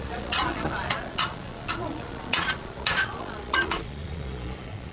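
Vegetable egg rolls sizzling as they pan-fry on a griddle, with a cooking utensil scraping and clacking irregularly against the pan. About four seconds in it gives way abruptly to a quieter low hum.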